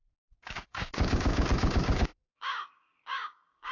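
A man laughing loudly and close to a microphone: first a fast rattling burst of laughter, then two short high whooping calls that fall in pitch.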